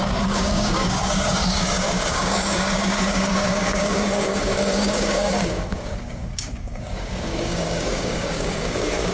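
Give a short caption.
Märklin Z-scale 4-6-0 steam locomotive running around the track, its small electric motor and gears making a steady buzzing whine with a low hum.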